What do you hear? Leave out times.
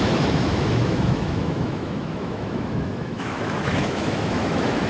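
Ocean surf breaking on a sandy beach: a wide rushing wash that swells and fades in three long surges as the waves come in.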